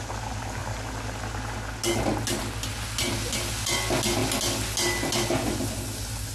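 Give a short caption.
Poori deep-frying in hot oil in a steel kadai: a steady sizzle.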